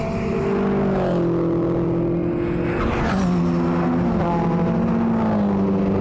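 Cars passing at speed one after another, loud: each engine note drops in pitch as the car goes by and heads off down the straight. A second car passes close about three seconds in, and another engine rises and falls in pitch towards the end.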